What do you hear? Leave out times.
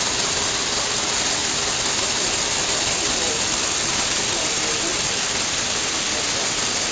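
Motor-driven Lego Technic plastic gear mechanism running steadily, a continuous whir and hiss as it tilts and turns its platform.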